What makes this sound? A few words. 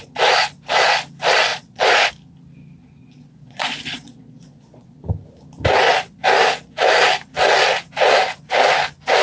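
hair brush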